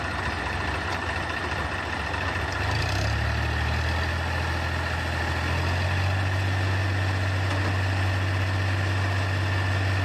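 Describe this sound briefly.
Sonalika DI 50 tractor's diesel engine running steadily while the hydraulic tipper raises the bed of a loaded sand trolley.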